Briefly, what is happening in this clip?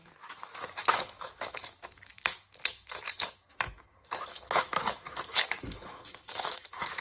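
Medicine packaging being handled as pills are taken out.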